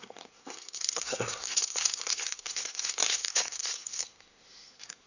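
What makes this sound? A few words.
rustling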